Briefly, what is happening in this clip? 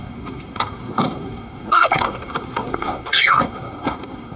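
Lutino budgerigar pecking and clicking its beak, a run of small sharp ticks.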